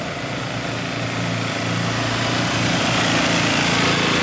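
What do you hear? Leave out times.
Old Toyota Land Cruiser's engine running at low, steady speed as it drives slowly closer, growing steadily louder.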